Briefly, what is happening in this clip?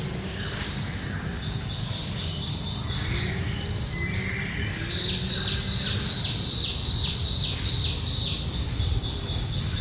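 Tropical forest insects: a steady high-pitched drone with scattered short chirps and clicks.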